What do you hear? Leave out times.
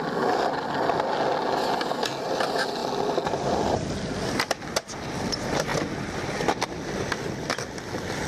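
Skateboard wheels rolling over pavement in a steady rumbling hiss, broken by sharp clacks of the board's tail popping and wheels landing.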